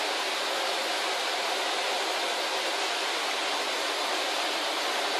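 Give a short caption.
Face-milling cutter on a large boring-and-milling machine cutting into a steel plate: a loud, steady hiss of the cut that keeps on without a break.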